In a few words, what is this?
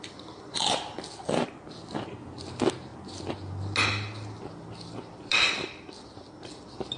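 chewing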